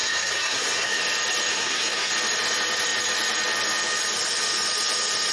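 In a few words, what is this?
lathe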